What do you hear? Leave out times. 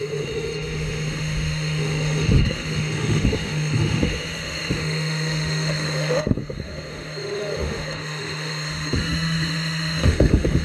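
CAT 235 hydraulic excavator working in sand: its steady engine and pump note steps up under load and drops back, with short knocks and scraping from the bucket and sand.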